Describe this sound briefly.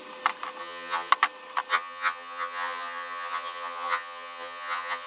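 Benchtop parts washer's pump running with a steady hum while cast-iron bench grinder parts are scrubbed in it, with irregular sharp clicks and knocks of the metal parts against the tub.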